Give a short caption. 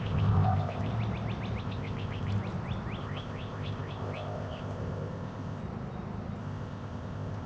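A songbird singing a rapid, even trill several times, each trill led by a few sharp downslurred notes.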